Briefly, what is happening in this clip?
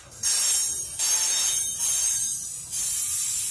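Double-stack container freight train rolling past close by: a low rumble of wheels on rail.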